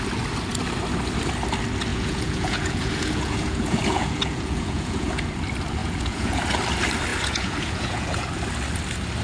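A hand swishing and digging through shallow muddy water and shell gravel while feeling for clams, with small splashes and clicks, over a steady low rumble.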